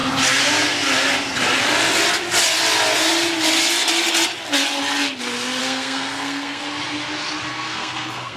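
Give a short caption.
Two drag cars, one a Honda Civic hatchback, accelerating hard down the strip at full throttle. The engine pitch shifts up and down as they pull past.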